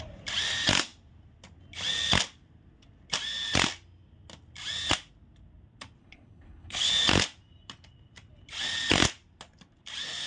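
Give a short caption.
Cordless drill with a socket running bolts down into an engine's cylinder head: about eleven short spin-ups, each whine building as the bolt seats.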